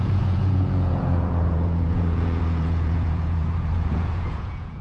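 Vehicle engine running with a steady low drone, with road and wind noise, as it pulls out onto the highway; it fades away about a second before the end, and a short click sounds at the very end.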